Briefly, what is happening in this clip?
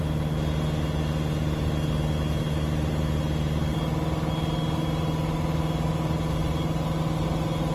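Piper Super Cub's four-cylinder engine and propeller droning steadily in cruise flight, heard from inside the cockpit.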